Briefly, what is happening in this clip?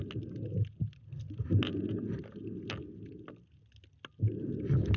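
Muffled underwater rumbling and gurgling of water around a camera held underwater by a swimming spearfisher.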